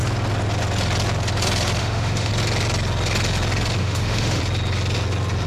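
Kubota utility vehicle's engine running with a steady, loud low drone as the vehicle moves along.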